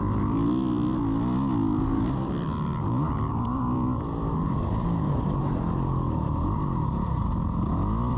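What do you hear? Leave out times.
Motocross dirt bike engine being ridden hard around a track, its pitch climbing and dropping again and again as the throttle is worked through the turns and jumps.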